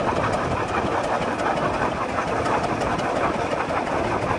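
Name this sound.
tractor engine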